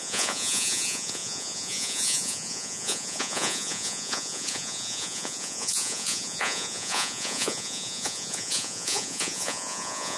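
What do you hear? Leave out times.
Split bamboo strips clacking and knocking as they are handled and worked into a woven bamboo wall panel.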